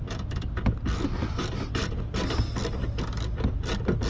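Irregular clicking and ratcheting of hand work with tools and small parts, several sharp clicks a second over a steady low hum.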